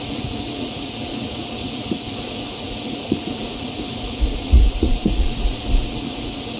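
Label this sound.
soldering iron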